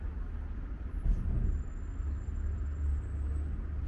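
A steady low rumble, swelling slightly about a second in.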